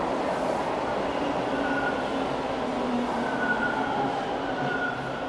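Toronto subway train running in the station: a steady rumble of wheels on track with a thin high whine, easing off slightly toward the end.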